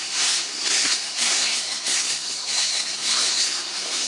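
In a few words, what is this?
rustling leaves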